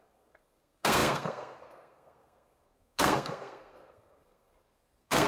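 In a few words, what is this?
rifle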